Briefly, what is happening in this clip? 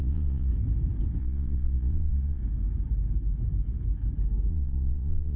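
Jet airliner's landing roll heard from inside the cabin: a loud, steady low rumble as the wheels run along the runway with the spoilers raised and the aircraft slowing.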